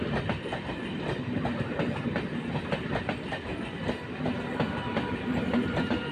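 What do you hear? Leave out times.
Electric multiple-unit passenger train rolling past close by, its wheels clattering over the rail joints in a steady clickety-clack over a low rumble.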